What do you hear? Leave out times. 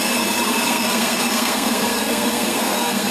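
Rockford 24-inch hydraulic shaper running a long planing cut across a milling vise: a loud, steady machine hum from the hydraulic drive, with a few faint ticks.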